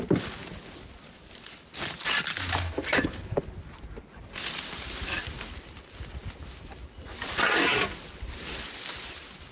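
Hand hoe chopping and scraping at soil and cut leafy brush, with leaves rustling and crackling: a sharp strike just after the start, scattered scrapes a couple of seconds in, and a louder rustling scrape near the end.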